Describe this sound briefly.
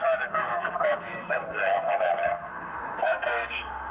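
Dispatch page coming over a fire-department radio's speaker-microphone: a dispatcher's voice reading out the call's dispatch information, narrow-sounding over steady radio hiss.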